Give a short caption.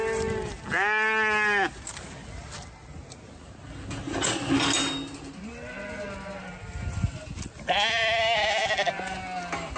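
Zwartbles lambs bleating, several separate wavering bleats from the flock.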